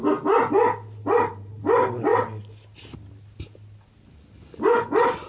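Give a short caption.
A dog barking over and over in bouts of three to six barks with short pauses between bouts.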